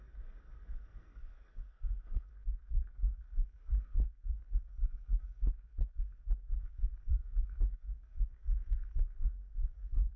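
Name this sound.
footsteps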